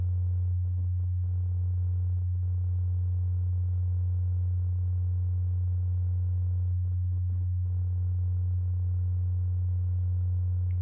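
Steady electrical mains hum on the recording: a loud, constant low tone near 100 Hz with fainter overtones stacked above it.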